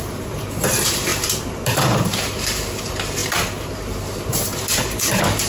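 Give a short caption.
A few scattered soft knocks and thuds.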